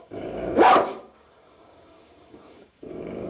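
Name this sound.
dog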